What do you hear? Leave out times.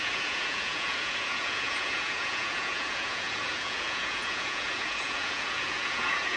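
Automatic crystal pendant-making machine running: a steady, even mechanical noise.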